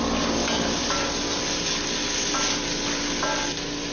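Sliced garlic sizzling and frying in coconut oil in a cast-iron skillet, stirred with a wooden spatula, with a few sharp knocks of the spatula against the pan.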